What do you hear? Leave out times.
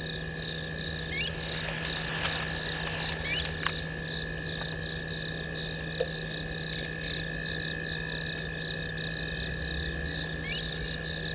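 Night chorus of frogs and insects: a fast, evenly pulsing high trill over steady droning calls.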